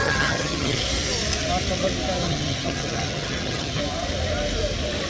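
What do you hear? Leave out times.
Busy street ambience: several people talking at once over a steady low rumble of traffic.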